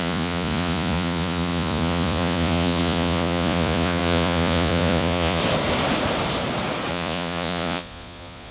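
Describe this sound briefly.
Ocean surf breaking and washing, with wind rumbling on the microphone.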